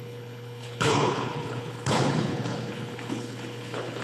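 Volleyball struck twice about a second apart, as in a serve followed by a pass: two sharp slaps, each echoing through a large gymnasium. A steady low hum runs underneath.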